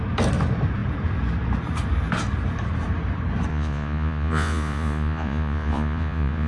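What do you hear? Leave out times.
Steady low hum of a running air handler.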